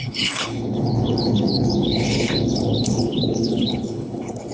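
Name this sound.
birds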